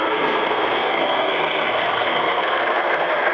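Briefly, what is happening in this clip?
Large-scale model rail tractor locomotive running, pulling a loaded log car: a steady, even engine-like hum and whir with no pauses.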